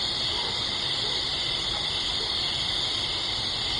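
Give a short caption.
An owl hooting.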